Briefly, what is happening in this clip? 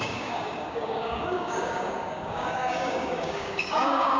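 Badminton rallies in a large hall: sharp smacks of rackets striking the shuttlecock and footfalls on the court, with players' voices calling out between and during the points.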